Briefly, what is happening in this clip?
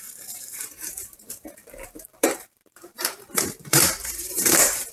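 Plastic shrink wrap being torn and peeled off a cardboard trading-card box, crinkling in short irregular spells with brief pauses between, along with light handling of the box.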